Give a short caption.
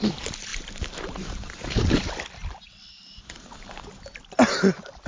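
Water sloshing and splashing at the edge of a pond, mixed with rustling and knocks of close handling, in two bouts.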